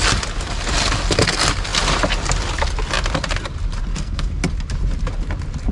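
Crackling and snapping of dry plant debris being pulled apart and broken, dense and loud for the first couple of seconds, then lighter scattered clicks.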